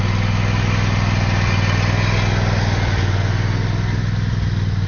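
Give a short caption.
John Deere riding lawn mower engine running steadily, a low, even hum.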